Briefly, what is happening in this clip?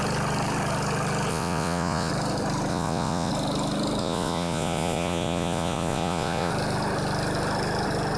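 Husqvarna self-propelled push mower's small four-stroke engine running steadily just after a cold start, having sat unused for months.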